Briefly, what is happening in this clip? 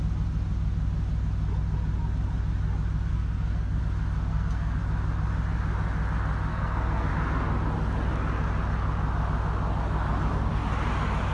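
Steady low drone of an M62 diesel locomotive's two-stroke V12 engine running slow during shunting, with several brief swells of rushing noise.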